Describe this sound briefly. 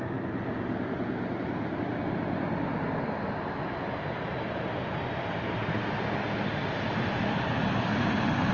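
Boeing-Stearman Model 75 biplane's radial engine running as the plane comes in to land and rolls past.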